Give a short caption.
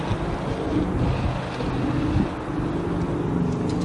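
Low steady engine drone with shifting pitch, broken by a few knocks.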